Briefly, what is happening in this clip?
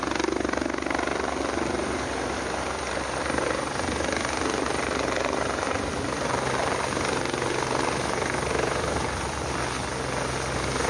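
Large helicopter hovering low and setting down on a helipad, its rotor and turbine engines running with a steady loud drone and low pulsing hum.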